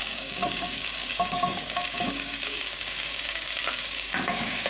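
Oil sizzling in a pot of frying onions as raw pumpkin cubes are tipped in and scraped off a glass bowl with a spatula, with scattered scrapes and light knocks over a steady hiss.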